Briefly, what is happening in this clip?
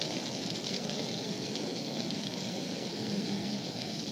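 Steady hissing outdoor background noise.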